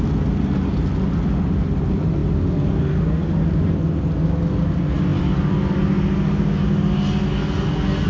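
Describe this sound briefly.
Modified race car engine idling loud and steady, with engine revs rising and falling now and then.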